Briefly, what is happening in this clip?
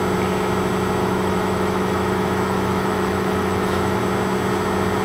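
Steady low electrical hum with a faint hiss over it, unchanging.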